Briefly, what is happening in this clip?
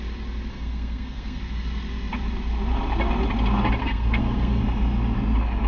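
Side-by-side UTV engine running while driving a muddy trail, its pitch rising and falling with the throttle.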